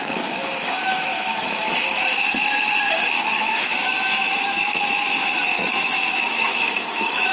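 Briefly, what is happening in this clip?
A 1000 W e-bike motor driving a small electric tractor towing a loaded trailer.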